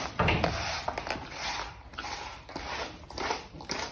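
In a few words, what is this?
horse brush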